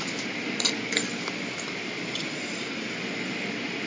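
Automatic car wash machinery running, heard from inside the car: a steady rumble with a few faint taps.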